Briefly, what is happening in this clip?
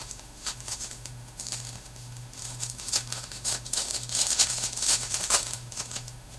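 A trading-card pack wrapper being torn open and crinkled, in a run of faint crinkly rustles, with a low steady hum underneath.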